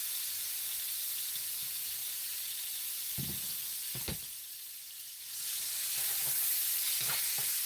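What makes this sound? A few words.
frying food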